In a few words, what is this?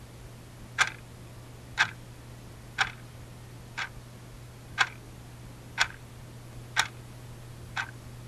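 clock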